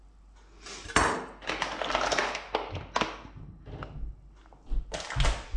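Plastic packet of rice paper wrappers crinkling as it is picked up and handled, in several bursts. Near the end a plate knocks and shifts on the stone countertop.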